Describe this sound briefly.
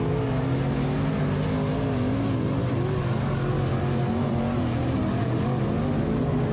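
Dirt late model race cars' V8 engines running hard on a dirt oval, the engine pitch rising and falling over and over as they accelerate and lift.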